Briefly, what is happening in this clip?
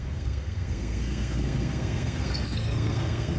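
Street traffic.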